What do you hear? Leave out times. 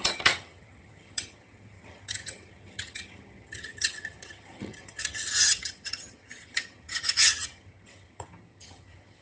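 Irregular metallic clicks and scrapes of a chrome Mollar Professional manual staple gun being handled and worked at, its magazine pusher rod drawn out, while a staple is jammed at the bottom of the gun.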